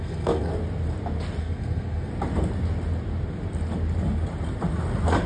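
Heavy truck's diesel engine running steadily as the truck sets off, with several short knocks and rattles.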